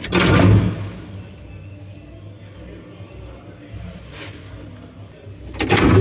Sound effects > Other mechanisms, engines, machines
Old Elevator
Old soviet elevator that still works. Recorded with Redmi Note 12S. 00:00 - closing doors 00:06 - pressing button (single) 00:11 - pressing button and start moving 00:36 - stopping
door, open, horror, rusty, reverb, lift, elevator, close, soviet